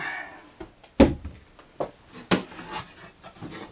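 A heavy breath out, then about four sharp knocks and clacks of wood and a tool being handled and set down while cupboard doors are fitted. The loudest knock comes about a second in.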